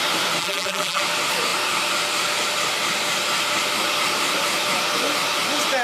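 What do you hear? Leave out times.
Handheld hair dryer running steadily, a continuous rush of blown air held close by.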